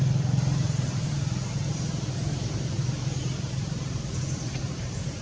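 A motor engine running steadily with a low hum, slowly fading.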